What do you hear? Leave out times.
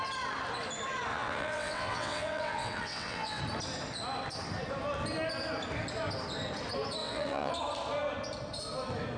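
Basketball game in a gymnasium: a ball bouncing on the hardwood floor amid players' and spectators' shouting, echoing in the large hall.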